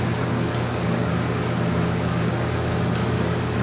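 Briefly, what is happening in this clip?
Steady low mechanical hum, like a fan or air handler running, with a few faint clicks as a small metal manifold and a grease tube are handled.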